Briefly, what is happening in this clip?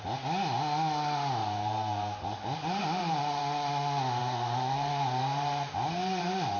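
Two-stroke chainsaw cutting into the base of a dead tree to fell it. The engine runs steadily.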